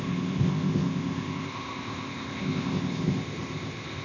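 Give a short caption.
Red electric S-Bahn commuter train moving past close along the platform: a steady rumble of wheels on rails, with a few faint whining tones above it.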